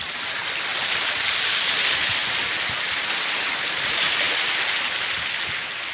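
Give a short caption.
Surf washing on a beach.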